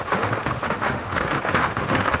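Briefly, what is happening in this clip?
Steady rush of wind and road noise from a moving vehicle, with wind buffeting and crackling on the phone's microphone.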